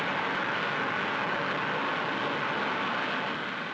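General Electric I-A turbojet, the first American jet engine, running on test: a loud, steady rushing noise with a held whine on top, fading away near the end.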